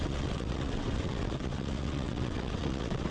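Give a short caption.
Beta RR 500 dirt bike's single-cylinder four-stroke engine running at a steady road cruise, buried under heavy wind noise on the microphone.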